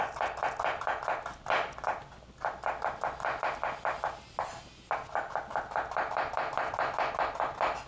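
Chef's knife slicing a red onion on a wooden cutting board: quick, even knocks of the blade on the board, about six a second, broken twice by short pauses.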